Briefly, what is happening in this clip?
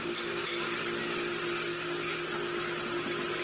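Boring machine cutting a motorcycle cylinder bore.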